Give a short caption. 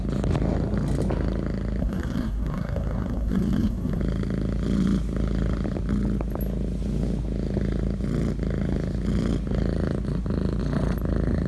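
Kitten purring steadily, with a few brief clicks and rustles.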